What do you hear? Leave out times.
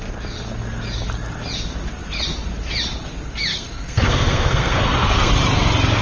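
Outdoor background sound: short bird chirps over a steady high-pitched whine.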